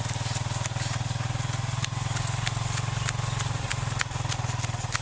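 A small motorcycle engine running slowly with a fast, even putter. A child's footsteps in rubber sandals on a gravel path sound over it as sharp, scattered ticks.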